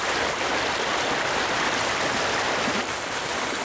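Fast-flowing stream water rushing over rocks, a steady, even noise.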